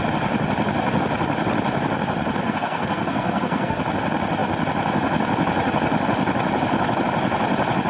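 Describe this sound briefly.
CH-47D Chinook's twin turboshaft engines and tandem rotors, heard close up from a camera mounted on top of the fuselage.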